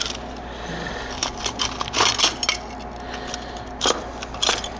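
Fishing tackle rummaged in a plastic tackle box as a metal dodger is pulled out: a string of short clicks and clinks, busiest about two seconds in, then a couple of single clicks.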